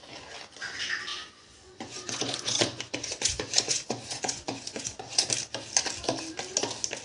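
Stainless steel push-down spinning whisk pumped up and down in a bowl, working semolina and gram flour into creamed ghee and sugar: rapid, repeated clicking and scraping that starts about one and a half seconds in.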